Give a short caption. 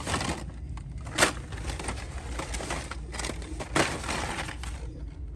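Hot Wheels cars on cardboard blister cards being rummaged through in a bin: cardboard cards and plastic blisters rustling and crinkling against each other, with a few sharp clacks as cards are knocked together.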